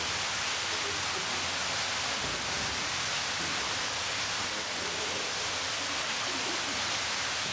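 Steady rushing hiss, with a low murmur of onlookers' voices underneath.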